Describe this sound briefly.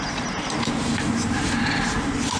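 Small clicks and taps of a screw and screwdriver against a plastic engine-mount cover plate as the screw is positioned and started.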